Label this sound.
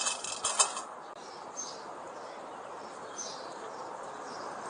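liquid pouring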